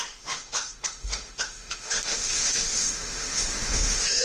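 A man's breathless, wheezing laughter: a quick run of short gasping breaths, then a long hissing wheeze, with a brief voiced squeak near the end.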